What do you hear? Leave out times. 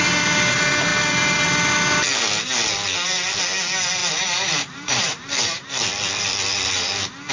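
High-speed rotary tool spinning a homemade sandpaper-on-dowel sanding drum.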